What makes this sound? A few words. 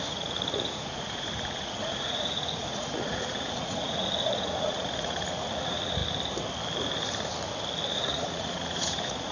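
frog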